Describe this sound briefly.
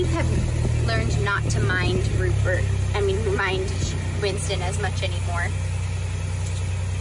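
Utility vehicle's engine running steadily with a low drone.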